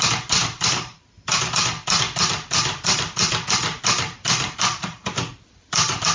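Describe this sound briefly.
Hermes Baby portable typewriter being typed on.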